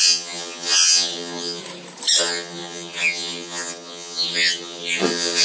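Rainbow lorikeet clambering on its metal wire cage: about six short, sharp, high-pitched sounds, spaced a second or so apart.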